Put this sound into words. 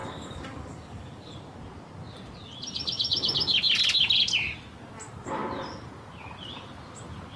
Soundscapes > Nature
A bird, a horse and a gust of wind
Birds sing in a tree, a huge gust of wind blows through, and then a horse brays.